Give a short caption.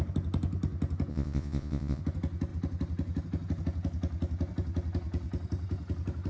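Suzuki DR350's single-cylinder four-stroke engine idling steadily, with an even, rapid thumping from the exhaust.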